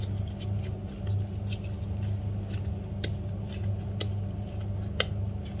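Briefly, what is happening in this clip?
Hands shaping a ball of soft bread dough, pinching and tucking it underneath: scattered faint clicks and sticky taps over a steady low hum.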